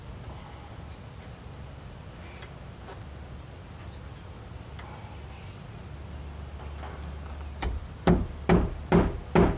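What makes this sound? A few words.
hammer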